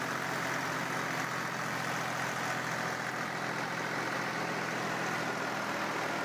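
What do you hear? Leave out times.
New Holland tractor's diesel engine running steadily at an even speed, heard close to the open engine bay.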